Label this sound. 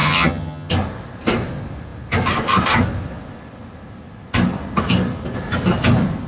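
computer mouse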